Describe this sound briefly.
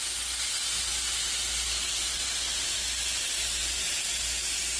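Seasoned skirt steak sizzling on a hot ridged grill pan.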